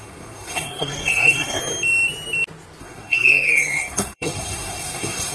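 Geepas top-loading washing machine's control panel beeping as its buttons are pressed: several short high beeps, then a quick falling run of tones as the Start button sets the wash going. After a sudden cut, a low steady hum.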